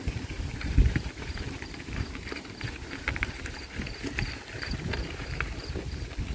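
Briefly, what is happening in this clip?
Bicycle riding along a packed-dirt woodland trail: tyres rumbling over the ground, wind buffeting the microphone, and small clicks and rattles from the bike.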